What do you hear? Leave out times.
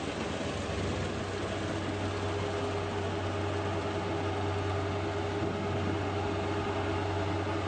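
Kubota PRO 588i-G combine harvester's diesel engine running steadily.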